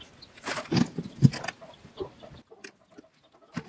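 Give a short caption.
Scattered clicks, taps and knocks of plastic and metal as the factory rear door speaker is worked loose and taken out of the door panel.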